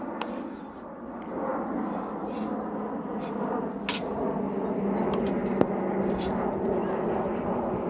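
Steel practice longswords clashing during sparring: a handful of sharp metallic clacks as the blades meet, the loudest about four seconds in, over a steady background hiss.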